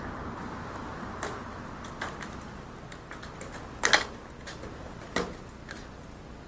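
Drone radio controller being handled and set into a hard plastic carrying case: scattered light plastic clicks and knocks, with a sharper click about four seconds in and another knock a second later.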